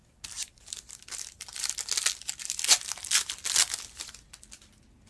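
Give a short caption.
A foil trading-card pack wrapper (2017-18 Cornerstones basketball) is torn open and crinkled by hand.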